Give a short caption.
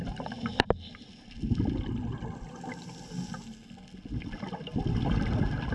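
Scuba regulator breathing underwater.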